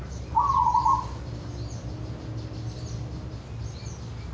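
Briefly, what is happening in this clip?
A local zebra dove (perkutut) cooing.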